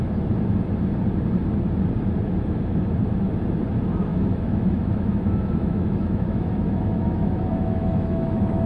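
Steady low rumble of a car idling, heard from inside its cabin. Faint thin steady tones join in about six and a half seconds in.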